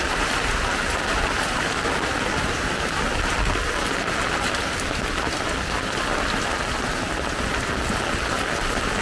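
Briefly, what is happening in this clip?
Steady rain falling: an even hiss, with a couple of faint knocks.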